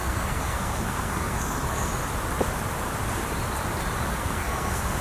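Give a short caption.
Steady outdoor woodland ambience.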